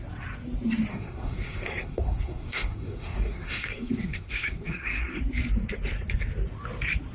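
Two young kittens play-fighting inside a bucket: scuffling and claws scratching against the bucket wall, with scattered sharp clicks, the loudest about two and a half seconds in.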